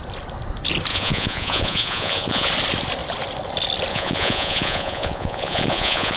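Striped bass striking a topwater plug and splashing at the water's surface, over a steady wash of water noise with scattered low knocks.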